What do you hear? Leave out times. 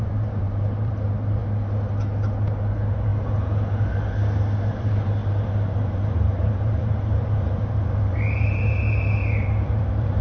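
Heritage diesel multiple unit's engines running loud and steady beside the platform.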